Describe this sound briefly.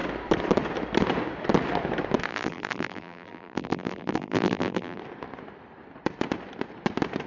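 Aerial fireworks display going off: rapid sharp bangs and cracks over a constant crackle.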